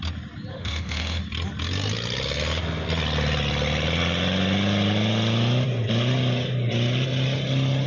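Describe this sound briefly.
4x4 jeep's diesel engine revving hard under load in deep mud.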